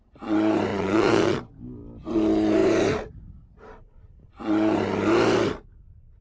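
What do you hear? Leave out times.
A bear's calls.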